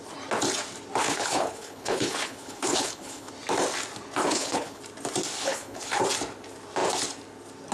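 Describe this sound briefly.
Metal spoon stirring and scraping through a dry mix of ground almonds and breadcrumbs in a plastic tub.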